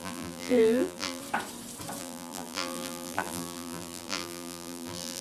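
Bacon pieces sizzling in a hot non-stick frying pan, a steady frying hiss with scattered crackles and pops. A short wavering pitched sound stands out about half a second in.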